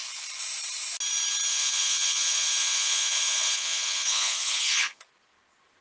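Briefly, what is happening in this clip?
Electric belt sander running against a softwood 4x2, sanding a chiselled trench cut smooth: a steady high-pitched motor whine with the hiss of the belt on wood.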